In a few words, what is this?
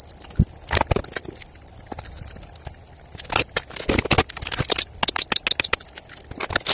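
handling noise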